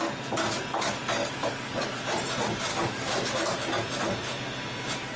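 A scraper dragged repeatedly over heat-softened tar sound-deadening material on a steel car floor pan, a quick series of scrapes about three a second that stops after about four seconds. A steady heat-gun hum runs underneath.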